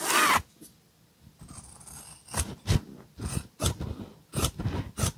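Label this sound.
scissors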